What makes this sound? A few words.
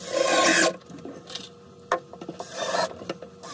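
cordless drill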